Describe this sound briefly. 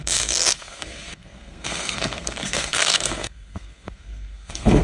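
Plastic poly mailer bag being cut open with scissors and torn, with loud crinkling of the plastic packaging in two bursts.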